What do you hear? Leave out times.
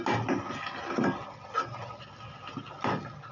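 Steel spoon scraping and clinking against a cooking pot as okra is stirred into a curry.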